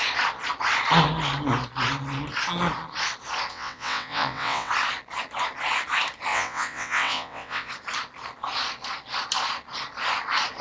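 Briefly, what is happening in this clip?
Felt whiteboard eraser scrubbed quickly back and forth over a whiteboard, a long run of short, faint rubbing strokes as marker writing is wiped off.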